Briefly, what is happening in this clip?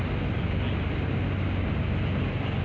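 A river car ferry's engine running steadily under way: a constant low drone beneath an even rushing noise.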